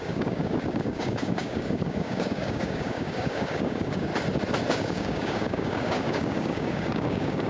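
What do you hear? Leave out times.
Passenger train running at speed, heard from an open carriage window: a steady rumble and rush of air, with the irregular clickety-clack of wheels over rail joints.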